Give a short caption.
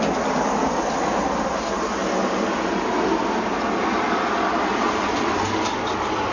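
Steady road traffic noise.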